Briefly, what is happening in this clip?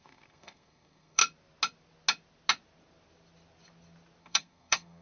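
A thin piece of wood tapped by hand.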